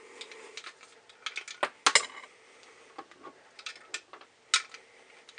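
Scattered light clicks and taps of small hard objects being handled and set down, loudest about two seconds in and again near five seconds.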